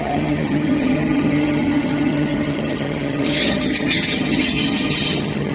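Indian Railways passenger coaches rolling past at speed: a steady rumble of wheels on the rails with a held low hum, and a thin high whine over it for about two seconds midway.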